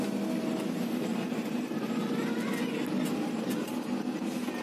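Truck engine running and cab noise from inside the cab while driving over a rough gravel road, with scattered rattles and knocks from the cab.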